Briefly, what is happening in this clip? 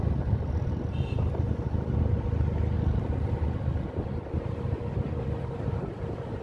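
Busy city street traffic: motor vehicle engines running steadily.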